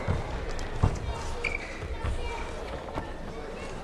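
Sports-hall ambience between badminton rallies: a low thud and then a sharper knock in the first second, a few short shoe squeaks on the court floor, and distant voices from around the hall.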